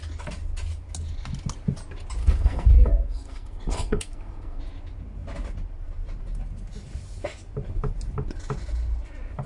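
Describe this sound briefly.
Plastic pry card and opening picks clicking and scraping along the edge of a smartphone's glued back cover as it is pried open: scattered small clicks and scrapes.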